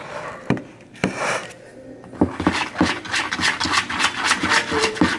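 Spoon scraping and knocking against a bowl as a thick food-coloured mixture is stirred, in irregular strokes that get busier in the second half.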